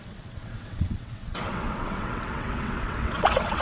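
Steady outdoor noise of moving water, then a short burst of splashing near the end as a hand reaches into the stream.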